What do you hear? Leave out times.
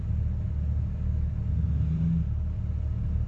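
Ford F-450 pickup's engine running with a steady low rumble as the truck crawls slowly over a rough dirt trail.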